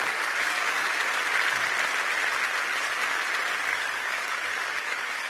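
Large theatre audience applauding steadily, a dense, even clapping that welcomes a performer onto the stage.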